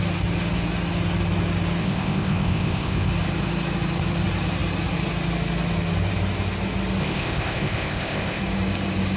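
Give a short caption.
Steady low mechanical hum from a running motor.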